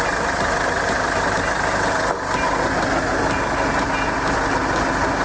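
2010 Ford Ranger's engine and driveline running, heard from underneath the truck, a loud steady mechanical noise with a faint regular ticking about twice a second. This is the driveline noise, first reported as a possible wheel bearing, that the video traces to a noisy driveshaft.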